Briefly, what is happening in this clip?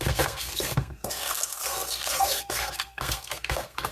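A metal spoon stirring and scraping softened cream cheese with sugar in a stainless steel bowl, clinking against the metal, in repeated strokes broken by a few short pauses.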